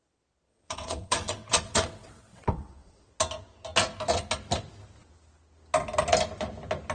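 Metal side baskets of a corner-cabinet carousel being clipped onto the carousel frame: three bursts of quick metallic clicks and rattles, starting about a second in.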